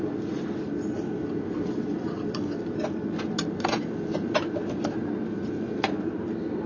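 Wooden spatula and knife knocking and scraping on a flat tawa, with a few sharp clicks between about two and a half and five and a half seconds in, over a steady low hum.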